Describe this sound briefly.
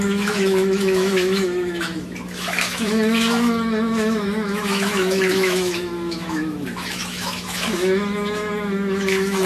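A woman in labour moaning through a contraction.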